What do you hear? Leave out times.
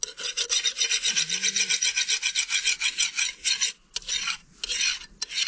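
A metal blade being sharpened by hand on a rough stone.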